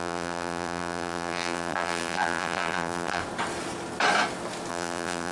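A wooden spatula stirs and scrapes egg fry with onion in a stainless steel pan over a faint steady sizzle. The scrapes are short and irregular and start about one and a half seconds in. The loudest comes a little past four seconds. The constant stirring breaks the egg into crumbles and keeps it from sticking.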